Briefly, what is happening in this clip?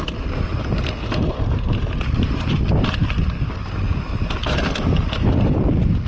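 Polygon Siskiu D5 full-suspension mountain bike descending a dirt trail: tyres rolling on dirt and the bike rattling over rough ground, with louder patches of knocking, and wind on the microphone throughout.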